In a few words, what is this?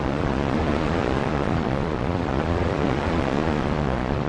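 ocean waves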